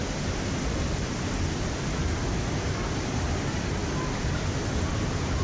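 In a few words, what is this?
water slide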